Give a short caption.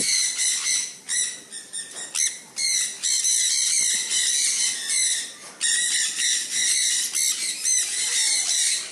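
A flock of sun conures calling: many shrill, high-pitched calls overlapping almost without pause, broken by a few short lulls.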